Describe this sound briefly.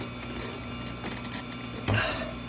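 Irregular metal clicks, taps and scrapes of an adjustable wrench working on the flare-nut fitting of a filter drier and of copper refrigerant tubing being handled, over a steady low hum.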